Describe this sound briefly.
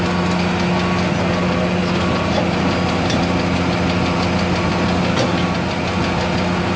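Excavator's diesel engine running steadily while its hydraulic breaker hammers rapidly against rock.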